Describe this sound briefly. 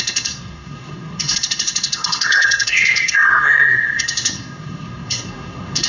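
Eurasian tree sparrow singing: bursts of very rapid chattering trills.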